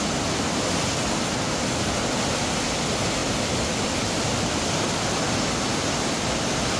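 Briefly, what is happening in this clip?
Rushing water of a river swollen by heavy rain, a loud, steady, unbroken rush.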